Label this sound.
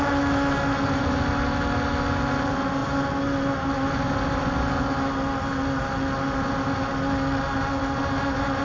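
drone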